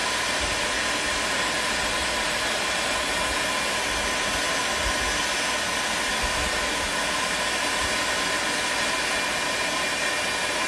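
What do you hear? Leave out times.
Stanley STEL670 electric heat gun running steadily on one setting, blowing hot air onto a rigid plastic PPC water pipe: a constant rush of air with a faint steady motor whine.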